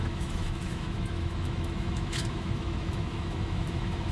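Steady low rumble and hum inside a parked car, with one steady tone held through it. A brief rustle or hiss about two seconds in.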